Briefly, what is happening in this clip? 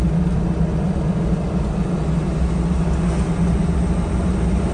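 Truck engine and tyre noise heard from inside the cab while cruising at a steady speed: an even low drone with no change in engine pitch.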